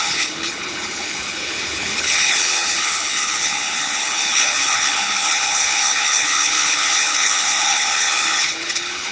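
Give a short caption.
Electric angle grinder with a cut-off disc, first running with a steady whine.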